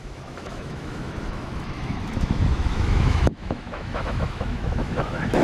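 Wind buffeting the microphone, a heavy low rumble, over surf washing up on the sand. A few light clicks come in the second half.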